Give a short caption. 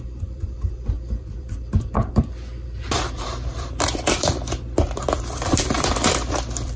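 Raw T-bone steaks being seasoned.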